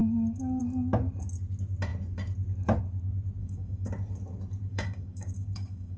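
Scattered light clinks and taps of utensils and chicken pieces against a cooking pot as the chicken is laid in, over a steady low hum.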